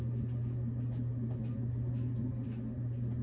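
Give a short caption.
A steady low hum runs throughout, with a few light knocks and clicks from the wooden flat-pack TV console being handled.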